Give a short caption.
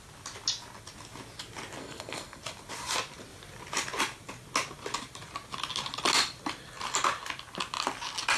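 A diecast toy car's cardboard box and plastic packaging being opened by hand.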